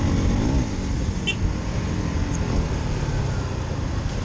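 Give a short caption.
Motorcycle engine heard from the rider's seat, running and climbing in pitch several times as it accelerates through traffic.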